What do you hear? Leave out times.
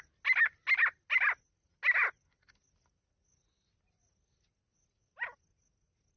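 An animal's short, loud calls.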